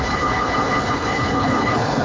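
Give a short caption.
Level crossing warning bell ringing rapidly as the barriers lift.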